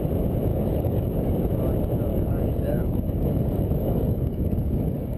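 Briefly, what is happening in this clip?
Steady, loud wind noise on the microphone from the airflow of a paraglider in flight, a low rushing buffet with no break.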